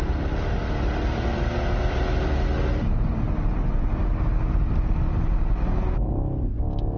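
Mercedes-AMG GT 63 Pro's twin-turbo V8 exhaust, running hard at speed with a steady, full engine note. A little after six seconds in, the revs dip and waver briefly, then pick up again.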